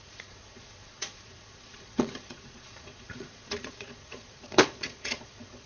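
Scattered light clicks and taps of a screwdriver and the metal model locomotive chassis being handled, about seven in all, the sharpest one about four and a half seconds in.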